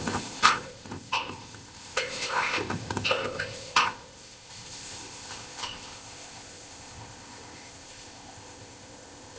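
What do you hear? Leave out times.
Julienned vegetables sizzling in oil in a metal pot.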